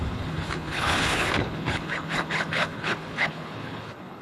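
Cordless drill-driver driving screws through a steel hinge into a wooden door frame: the motor runs in a short loud burst about a second in, then gives a string of short clicks as the screw is driven home.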